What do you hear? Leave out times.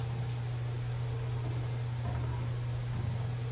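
A steady low hum, unchanging throughout, with fainter steady tones above it.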